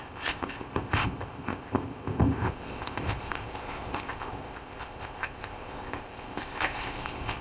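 Small scattered clicks and rustles of masking tape and a marker being handled while labels are stuck onto the joints of a wooden wheel, with one sharp click about six and a half seconds in.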